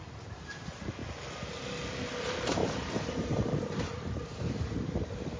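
Street traffic passing close by: a vehicle's engine and tyres swell up about one and a half seconds in and ease off near the end, over a low rumble of wind buffeting the microphone.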